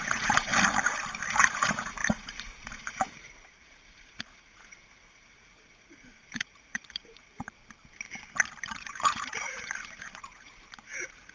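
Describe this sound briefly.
River water splashing and gurgling right at the surface against the microphone while drifting through shallow rapids, coming in bursts.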